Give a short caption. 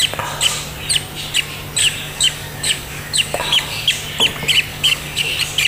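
Budgerigar chicks begging for food.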